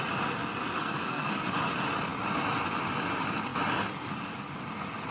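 Gas blowtorch flame burning with a steady hiss as it heats a copper sheet toward red heat.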